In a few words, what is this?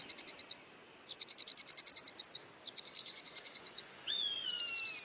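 eagle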